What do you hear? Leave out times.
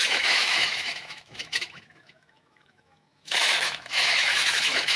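Live river snails being scrubbed by hand in water in a steel basin: shells scraping and clattering against each other and the metal, with water splashing.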